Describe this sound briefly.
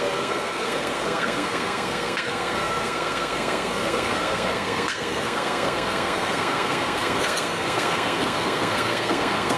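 Steady hum of a busy roast-meat street stall.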